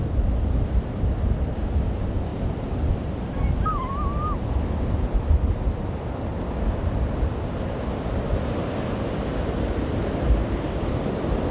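Surf washing and breaking on a beach, with wind gusting on the microphone as a low rumble. A brief wavering whistle-like call sounds about three seconds in.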